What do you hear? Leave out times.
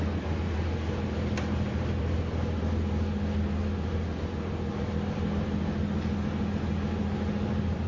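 Houseboat engine running steadily under way, a loud, even low drone heard from inside the boat's wooden cabin.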